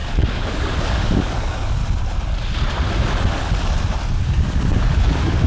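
Steady low rumbling noise on the microphone, with a few faint rustles.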